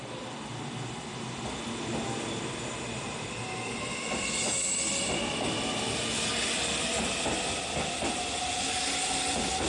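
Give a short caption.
Kintetsu 80000 series Hinotori limited express pulling out past the platform.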